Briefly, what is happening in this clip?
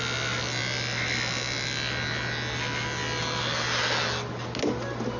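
Small cordless pet trimmer buzzing steadily as it shaves the fur from between a cat's paw pads. A single sharp click.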